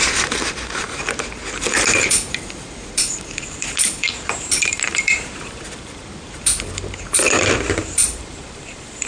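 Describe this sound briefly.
Lace bobbins clicking and clattering against one another in irregular flurries as pairs are crossed and twisted while working bobbin lace, with quieter gaps between.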